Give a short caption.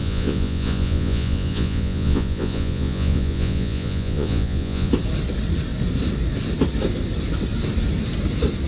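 PKP class Ol49 steam locomotive and its passenger coaches rolling past: a steady low rumble with frequent clicks of the wheels over the rail joints.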